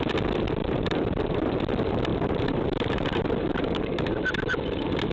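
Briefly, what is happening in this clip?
Steady rush of wind buffeting the microphone as a mountain bike rides fast down a rough dirt trail, with the bike rattling and ticking over stones throughout.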